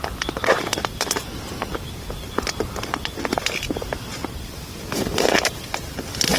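Plastic packaging being handled: scattered small crinkles and clicks, with louder rustling bursts about five seconds in and again near the end.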